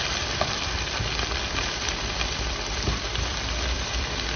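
Cubed potatoes, carrots and shallots sautéing in oil in a frying pan: a faint, steady sizzle, with a wooden spoon stirring through them and a couple of light ticks.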